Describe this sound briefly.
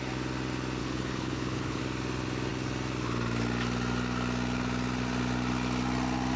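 Diesel engines of a Mahindra Thar and a tractor running steadily under load as they pull against each other in a tug-of-war.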